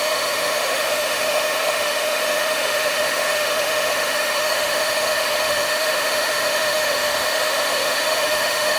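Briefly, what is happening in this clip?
Embossing heat tool running steadily, its fan blowing hot air with a steady whine as it melts gold embossing powder on a stamped sentiment.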